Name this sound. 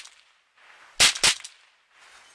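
rifle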